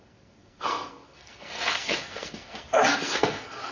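A man breathing hard: three heavy, gasping breaths after a quiet first second.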